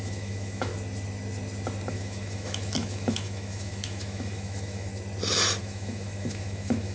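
Fingers pressing pie dough into a metal tube pan, with a few light clicks against the pan, over a steady low hum. Two short breaths close to the microphone come about halfway through and near the end.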